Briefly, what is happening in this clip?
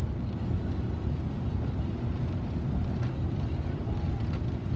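Steady low rumble of tyre and engine noise inside a moving car's cabin, with a few faint clicks.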